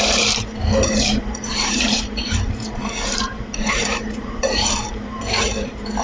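Silicone spatula scraping wet rice off a plate into a pot of water: a run of short, soft scraping strokes, roughly one or two a second.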